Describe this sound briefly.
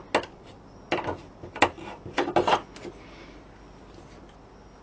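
A metal spoon scraping and clinking while casting sand is packed and scooped into a flask on a metal tray: scattered sharp clicks and taps, with a few longer scrapes.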